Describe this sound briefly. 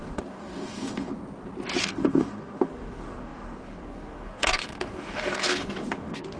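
Handling noises from a wooden sewing-machine carrying case: a few sharp knocks.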